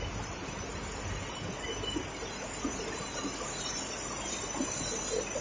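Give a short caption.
Steady machinery noise from a rubber extrusion line's haul-off and take-up equipment running, a continuous hiss with faint scattered squeaks.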